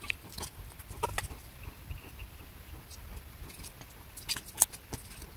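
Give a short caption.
Mostly quiet.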